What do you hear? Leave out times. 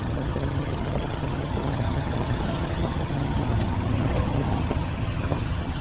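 City street noise with road traffic.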